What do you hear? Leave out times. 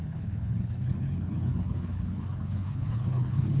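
A vehicle engine idling.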